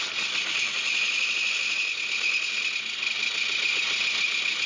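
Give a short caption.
Live-steam 16mm-scale Baldwin 8-12D Mogul chassis running fast on the bench under steam from a stationary boiler: a rapid, continuous exhaust hiss and clatter of the rods and valve gear.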